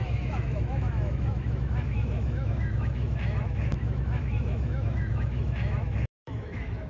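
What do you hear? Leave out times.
Crowd chatter over a steady, low engine rumble from a car running nearby.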